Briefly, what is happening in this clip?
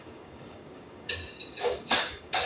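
Metal spoon and dishes clinking and scraping during kitchen food preparation: a string of short, separate clatters.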